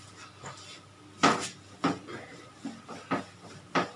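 Whiteboard duster rubbed across the board in about five short, brisk wiping strokes, the loudest about one and a half seconds in, as notes are erased.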